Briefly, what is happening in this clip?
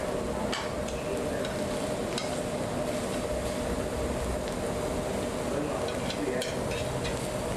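Beef sizzling on a charcoal tabletop grill plate, with an occasional sharp click of metal tongs against the grill as the pieces are turned.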